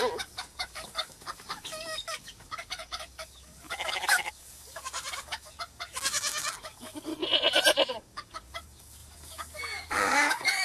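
Farm poultry clucking and calling: many short, irregular clucks, a few louder and longer calls near the middle, and busier calling near the end.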